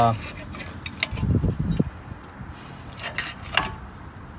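Metal scraping and rubbing from a screwdriver prying at a seized rear disc-brake caliper against a rusty rotor, with a low rumbling scrape about one and a half seconds in and a few light clicks later on.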